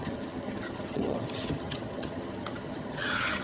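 String being pulled through a punched hole in a card-stock book cover, a short rasping rub near the end, with light paper handling and a few faint taps before it.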